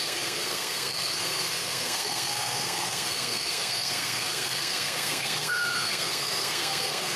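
Forest ambience: a steady hiss of insects with a short, high call repeating about once a second, and one brief whistle-like call about five seconds in.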